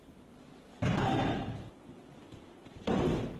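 A judoka thrown with a one-arm shoulder throw (ippon seoi nage) landing on the judo mat: two loud slamming thuds about two seconds apart, each dying away quickly.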